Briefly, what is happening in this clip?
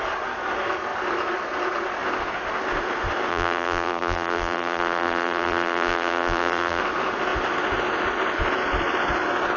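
Horizontal metal-cutting bandsaw running and cutting through half-inch cold-rolled steel bar, a steady machine noise with irregular low knocks.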